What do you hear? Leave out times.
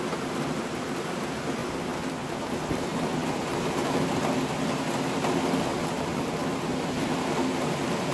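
Steady rain in a thunderstorm.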